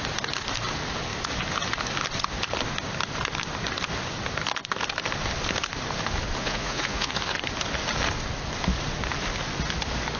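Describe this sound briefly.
Cadbury Dairy Milk chocolate-bar wrappers, foil and purple outer wrapper, crinkling and tearing as the bars are unwrapped by a hand in a plastic glove.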